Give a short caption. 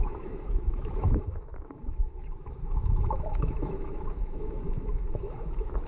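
Muffled underwater rumble and gurgling of sea water moving around a submerged camera, swelling and easing, with a few sharp knocks.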